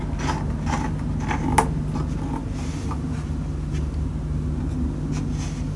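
Small clicks and taps of hands working a metal clamp and small wooden cleats against a cello top, several in quick succession with one sharper click about one and a half seconds in, then fainter taps, over a steady low hum.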